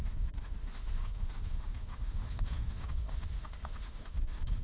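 Hooves of a two-mule team clip-clopping at a walk on a gravel road as they pull a covered wagon past.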